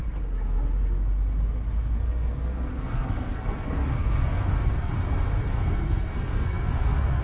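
Vehicle travelling on the road: a steady rumble of engine and tyre noise with a hiss over it, growing louder about two and a half seconds in.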